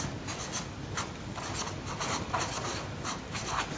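Felt-tip marker writing on notebook paper: a quick run of short, faint strokes as a word is written out.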